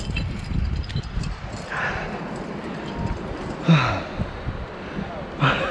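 Wind buffeting a head-mounted camera's microphone in an uneven low rumble, with a few faint clicks early on and short breathy voice sounds about two and four seconds in.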